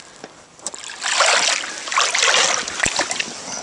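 Legs wading through shallow creek water, with two bouts of sloshing and splashing as he steps forward about a second in. A single sharp click comes near the end.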